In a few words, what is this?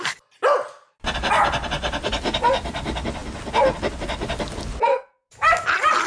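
dog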